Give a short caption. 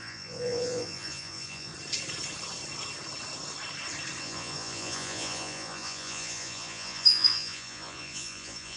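Steady high-pitched insect chorus, like crickets, running on without a break.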